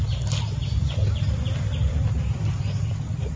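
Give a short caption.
Close-up chewing of crisp raw greens, mouth full, with wet smacks and crunching clicks scattered irregularly through it over a steady low rumble.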